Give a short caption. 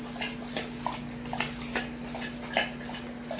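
A dog making short, soft sounds over the steady hum of a microwave oven running.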